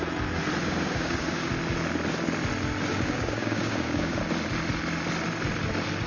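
Corded power saw running steadily as it cuts through the plastic end of a Jeep Wrangler's factory front bumper.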